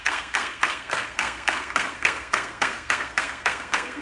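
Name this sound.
clapping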